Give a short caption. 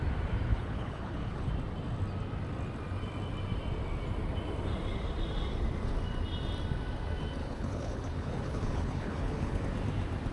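Dense city road traffic: engines and tyres make a steady low rumble.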